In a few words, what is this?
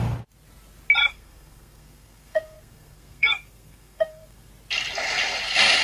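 game audio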